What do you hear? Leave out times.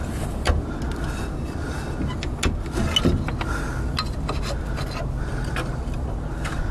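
A few sharp metal clicks and taps, scattered and irregular, as a screwdriver pries at the spring tabs of the brake cable retainer in a steel drum-brake backing plate, over a steady low background hum.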